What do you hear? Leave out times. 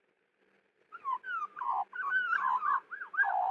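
Young Australian magpie warbling.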